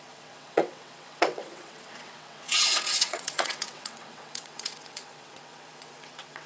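Handling noise from a Singer 191D-20 industrial sewing machine as its head is tilted back down onto the table: two knocks, a short scraping rustle about two and a half seconds in, then scattered light clicks, over a faint steady hum.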